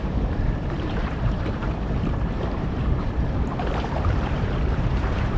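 Wind buffeting the microphone over choppy water lapping against a small boat: a steady rush with a strong low rumble and small splashes.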